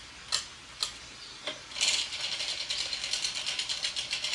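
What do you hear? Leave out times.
Hand-cranked circular sock machine. First come scattered clicks as the latch needles and parts are handled.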